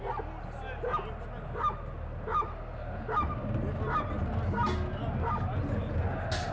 At the RWE soccer station during a soccer cup match. The sound of fireworks, fans chanting, the voice of the stadium speaker and the voice of the security guards, police and their dogs.
Am RWE Stadion während eines Pokal Spiels. Der Klang von Feuerwerkkörpern, Fangesänge, die Stimme des Stadionsprechers, Ordnern und Polizei mit ihren Hunden.
Projekt - Stadtklang//: Hörorte - topographic field recordings and social ambiences